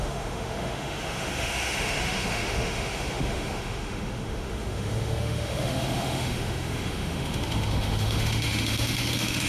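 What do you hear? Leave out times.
Chainsaws revving in rising and falling bursts, cutting up wind-downed trees, heard from inside a moving car over steady road noise.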